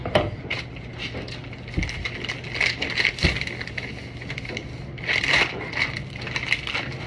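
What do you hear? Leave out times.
Paper and plastic wrapping crinkling and tearing as a bulk chocolate block is cut from its sack with scissors and unwrapped.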